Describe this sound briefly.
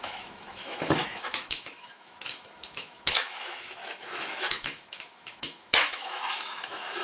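A fingerboard (miniature finger skateboard) ridden and flipped on a wooden tabletop. Its deck and wheels make irregular clacks and taps against the wood, with short rolling scrapes of the wheels in between.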